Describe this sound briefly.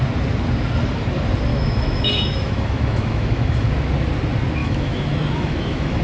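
City street traffic: cars and motorbikes driving past with engines running, a steady low rumble of road noise.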